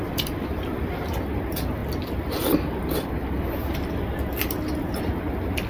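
Eating by hand: fingers squishing and mixing rice and curry on a plate, with chewing and scattered small clicks, one slightly louder about two and a half seconds in, over a steady low hum.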